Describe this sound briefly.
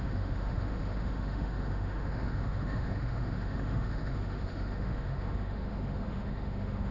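Small fishing boat's engine running steadily at slow trolling speed, an even low hum.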